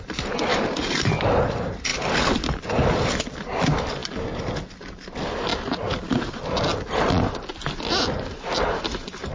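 A person breathing hard in irregular bursts, with footsteps crunching on loose sand.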